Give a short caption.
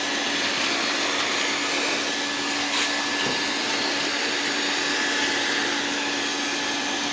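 Numatic Henry cylinder vacuum cleaner running steadily, sucking up small paper pieces from a carpet through its hose and wand: a constant rush of air with a steady hum and a high whine, briefly louder a couple of times.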